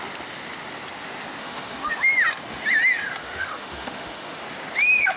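Swollen, muddy river current rushing steadily with splashing from swimmers in it. Children's high-pitched shouts come a few times over the water.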